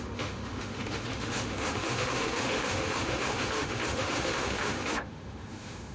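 A paper bag holding Skittles being shaken hard: crinkling paper and candies rattling inside, louder after about a second and a half, stopping suddenly about five seconds in.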